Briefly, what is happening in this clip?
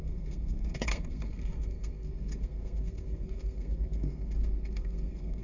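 Cabin rumble of an Airbus A320-family jet rolling out on the runway just after touchdown, ground spoilers up: a steady low rumble of wheels and engines that slowly eases as the aircraft slows.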